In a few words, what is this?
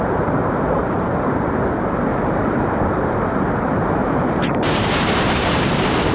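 river rapids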